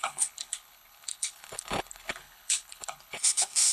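Hand crimping and wire-cutting tool clicking and snipping as it cuts back the end of a wire lead: a string of irregular sharp clicks, loudest about one and a half seconds in and again near three quarters through.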